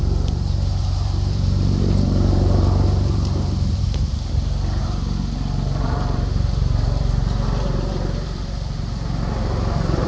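Airbus Helicopters H130 flying overhead: the rapid, steady beat of its main rotor with a high whine above it. It dips slightly about eight seconds in, then swells again.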